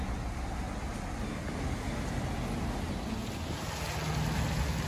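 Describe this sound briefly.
Road traffic passing on a wet road: a steady hiss of tyres and engine noise.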